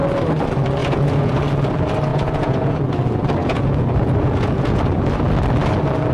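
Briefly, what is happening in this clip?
Toyota Corolla rally car's engine under hard acceleration, heard from inside the cabin.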